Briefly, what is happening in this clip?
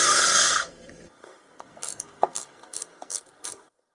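Compressed-air blow gun blowing out power-steering hoses to purge the leftover old fluid and dirt.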